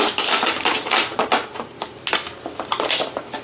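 Plastic clamshell packaging of a Corsair RAM kit being pried open by hand: a run of sharp, irregular plastic crackles and clicks.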